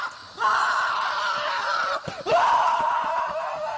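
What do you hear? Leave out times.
A person screaming.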